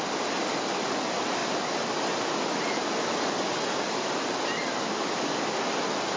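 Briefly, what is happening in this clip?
Bridal Veil Falls at Niagara Falls, heard up close at its base: a loud, steady rush of falling water crashing onto the rocks.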